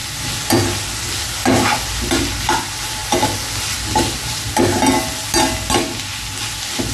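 Chopped onion, green chilli and capsicum sizzling as they fry in a stainless-steel pan. The steady sizzle is broken by irregular sharp scrapes and clinks of the spatula stirring against the pan.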